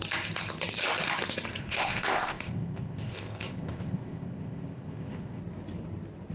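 Foil wrapper of a Pokémon trading-card booster pack crinkling and tearing as it is ripped open and the cards are pulled out. The rustling stops about two and a half seconds in, leaving a few faint ticks.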